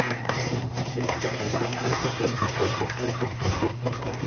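Steel spoon stirring ragi soup in a metal pot, with quick repeated scrapes and clinks of the spoon against the pot, over a steady low hum.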